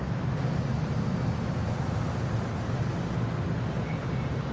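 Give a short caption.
Steady low rumble and hiss of city street traffic.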